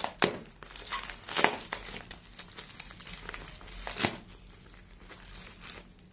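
Plastic bubble wrap crinkling and crackling as a small knife cuts and pulls it open, in irregular sharp crackles, the loudest about three and a half seconds in and quieter near the end.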